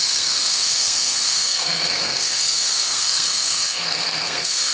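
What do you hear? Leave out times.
Handheld electric marble cutter cutting wet through a marble slab, with water from a hose fed onto the blade.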